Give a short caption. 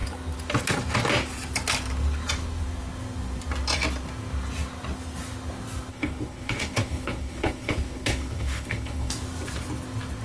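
Irregular clicks and knocks of a CD player mechanism's plastic and sheet-metal parts being handled and seated back into a stereo chassis.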